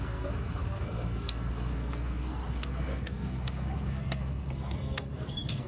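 Heavy cleaver chopping wahoo into chunks on a wooden chopping log: sharp knocks at uneven intervals, roughly one a second. Under them run a steady low rumble and voices.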